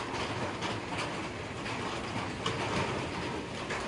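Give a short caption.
Heavy rain falling steadily, a dense patter of drops.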